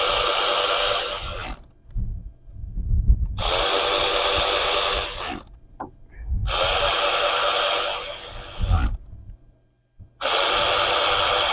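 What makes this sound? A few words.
power tool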